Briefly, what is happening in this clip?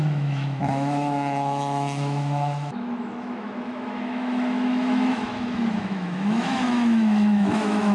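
Hill-climb racing car engines at high revs, pitch climbing and dropping repeatedly as each car accelerates, shifts and brakes on the course.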